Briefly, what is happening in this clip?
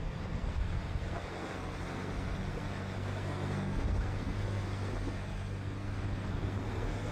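Vehicle fording a shallow stream: water splashing and spraying off the tyres as a loud hiss over the steady engine note.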